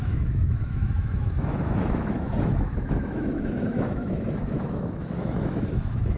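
Wind rushing over the microphone, with a steady low rumble, while a Sur-Ron electric dirt bike is ridden along a trail.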